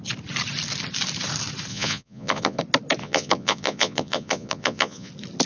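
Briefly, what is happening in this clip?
Machete hacking into a thin tree trunk.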